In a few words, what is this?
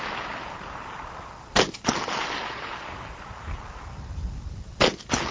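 sniper rifle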